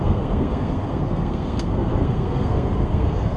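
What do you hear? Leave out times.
Wind buffeting a GoPro's microphone on a moving bicycle.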